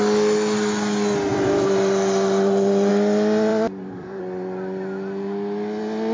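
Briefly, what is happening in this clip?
A BMW four-cylinder superbike racing uphill at full throttle, its engine revving up and dropping back through gear changes and braking into bends, so the pitch climbs and falls again and again.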